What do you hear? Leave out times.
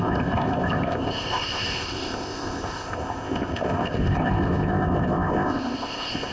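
Scuba diver's regulator breathing heard underwater.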